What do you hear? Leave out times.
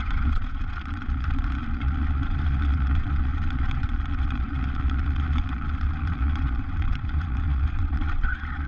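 Onboard sound of an RC car driving over gravel: a steady motor whine that rises in pitch several times as it speeds up, over a heavy rumble from the tyres and chassis vibration.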